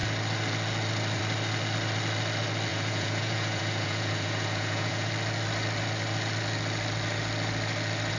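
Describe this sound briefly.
Electric sewing machine running steadily at speed, stitching embroidery through fabric held in a hoop.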